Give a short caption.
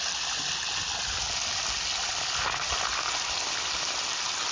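Carpet-cleaning extractor running with a steady rushing hiss of water and air being drawn through its hose and wand.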